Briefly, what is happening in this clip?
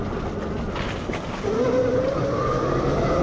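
Electric enduro motorcycle with an MG160A 12 kW motor on the move, ridden gently at part throttle: the motor's whine rises and falls with speed over a steady rush of noise.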